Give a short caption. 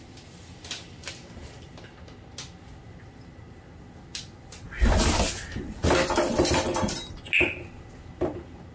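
An African grey parrot moving about in a cardboard box littered with shredded cardboard and paper.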